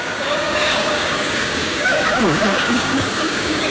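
Pool water splashing and sloshing against a camera held at the water's surface, a steady loud rush of noise, with voices faintly in the background.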